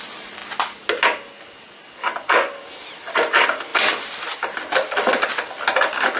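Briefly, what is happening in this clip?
Nut driver turning a bolt into a snowblower's metal belt cover, the bolt going in at a slight angle: a few separate clicks.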